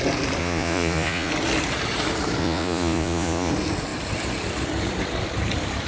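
Steady outdoor ambience: a low, even motor hum under the hiss of fountain jets splashing into a pool, with wind rumbling on the microphone.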